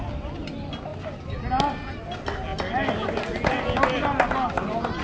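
Many voices of players, coaches and spectators at a youth baseball game calling out and talking over one another, none of it clear enough to make out words, with a few short sharp sounds mixed in.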